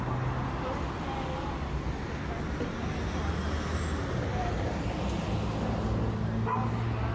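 A dog barks once, briefly, about six and a half seconds in, over a steady low hum.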